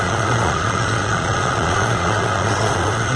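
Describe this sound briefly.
Steady low electrical hum with a faint even hiss: quiet room tone.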